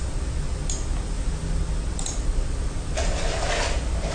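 Three mouse clicks, then about three seconds in a LEGO train starts moving: its motor running and its wheels rolling along plastic track.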